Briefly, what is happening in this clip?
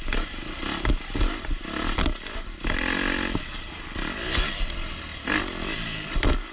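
KTM 250 SX two-stroke motocross bike under race riding, the engine revving up and down over and over.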